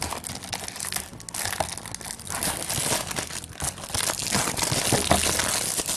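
Plastic shrink wrap being torn and peeled off a Blu-ray case, crinkling and crackling continuously, with brief lulls about a second and a half and three and a half seconds in.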